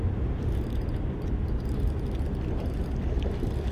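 Spinning reel being wound in, faint light ticking starting about half a second in, over a steady low rumble.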